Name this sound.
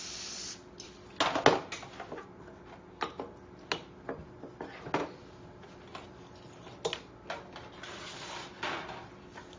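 cooking spray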